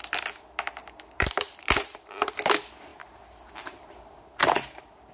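Several sharp cracks and snaps as the edge of a fibreglass mould is prised off its plug and the hot-glued Corex strip. The loudest come about one and a half seconds in and near the end.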